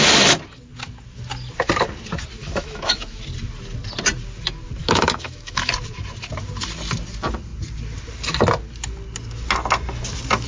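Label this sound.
power tool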